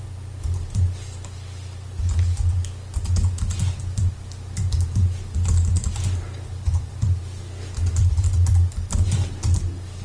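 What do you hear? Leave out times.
Typing on a computer keyboard, keystrokes in quick bursts with short pauses between words, over a steady low hum.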